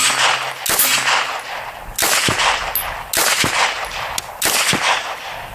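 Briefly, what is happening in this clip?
MK760 9mm open-bolt submachine gun fired on its semi-auto setting.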